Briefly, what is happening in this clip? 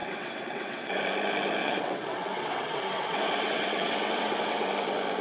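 Large-scale radio-controlled model KV-1 tank driving.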